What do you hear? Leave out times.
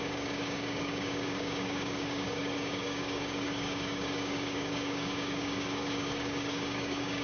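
Rachner R 1000 pile turner running: its motor gives a loud, steady hum with one constant tone, starting just before and cutting off just after.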